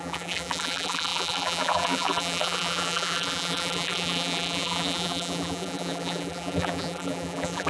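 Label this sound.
pouring liquid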